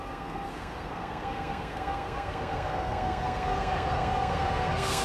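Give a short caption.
Kansas City Southern diesel locomotives (an SD70ACe leading an ES44AC) approaching, their engine rumble and a steady tone growing steadily louder as they near.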